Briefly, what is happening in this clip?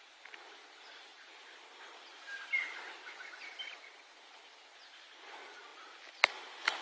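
Open-field outdoor ambience.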